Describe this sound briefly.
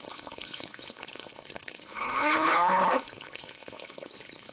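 Water from a small homemade pump's hose pouring and splashing into a shallow pool, a steady wash.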